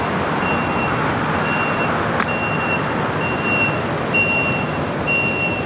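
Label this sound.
backup alarm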